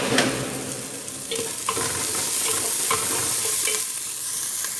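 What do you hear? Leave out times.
Diced onion and green bell pepper sizzling in hot oil in an aluminium stockpot, stirred with a wooden spatula that clicks and scrapes against the pot.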